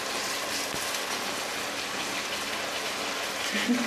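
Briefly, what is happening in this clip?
Steady sizzling of beef chunks browning in hot olive oil in a cast-iron pot.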